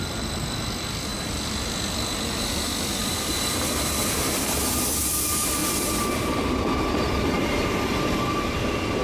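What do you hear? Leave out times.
SBB FV-Dosto (RABe 502) double-deck electric train rolling slowly along the platform.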